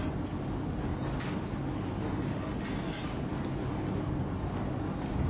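Steady mechanical rumble of workshop machinery, with a few short hisses in the first half.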